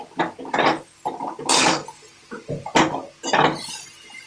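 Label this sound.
spatula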